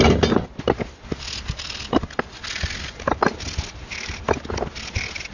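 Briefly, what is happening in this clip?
Copper pipes and fittings handled on a workbench.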